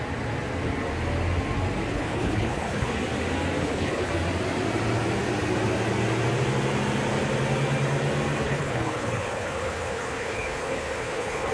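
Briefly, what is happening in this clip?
Ford Ranger's engine pulling up through its revs on a dynamometer power run.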